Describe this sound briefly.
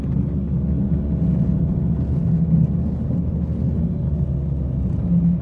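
Car engine running steadily with a low rumble of tyres on a rough dirt road, heard from inside the cabin, the engine note drifting gently up and down.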